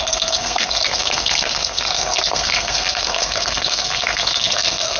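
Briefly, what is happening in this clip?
Batter-coated soya chunks deep-frying in hot oil in a wok: a steady, dense sizzle with fine crackling.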